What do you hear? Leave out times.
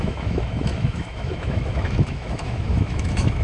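Off-road vehicle driving slowly along a rough dirt forest track: a low, uneven rumble of engine and tyres with scattered knocks and rattles from the bumps, and wind on the microphone.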